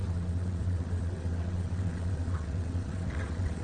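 A motor vehicle's engine idling steadily, a low, even hum.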